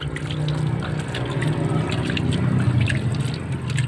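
Water splashed by hand from a bucket onto a motorcycle engine's cylinder and carburettor, rinsing off the scrubbed rust-cleaning paste: repeated splashes and trickles over the metal. A steady low hum runs underneath.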